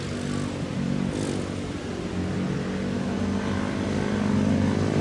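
JR East E353 series electric limited express train approaching, a steady mechanical hum from its running gear that grows louder near the end as it comes close.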